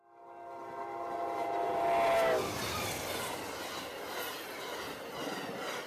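Passing train's horn sounding one long chord that drops in pitch as the train goes by, about two and a half seconds in, then the steady rush and rumble of the train passing a level crossing.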